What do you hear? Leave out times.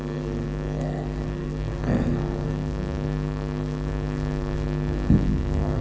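Steady electrical mains hum, a low buzz with a stack of even overtones.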